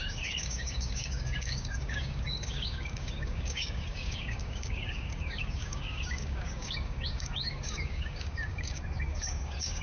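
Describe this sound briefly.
Many birds chirping and calling.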